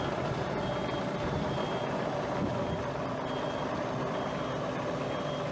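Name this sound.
excavator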